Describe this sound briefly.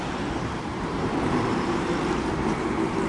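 City street traffic noise: cars and a city bus passing.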